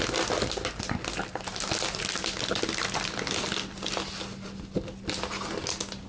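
Clear plastic packaging sleeve crinkling and rustling as it is handled and pulled open, a faint irregular crackle that thins out about four seconds in.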